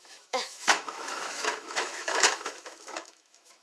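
Plastic toys being handled and moved on a tile floor: a scratchy rubbing and scraping with two sharp clacks, about a second in and again near two and a half seconds, dying away near the end.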